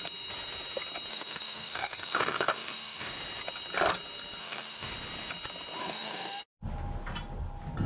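A steady machine whine with hiss, broken twice by short metallic scraping noises as a stainless steel box is handled. After a sudden break, a hammer knocks once on a transfer punch set on the stainless plate near the end, marking a hole position.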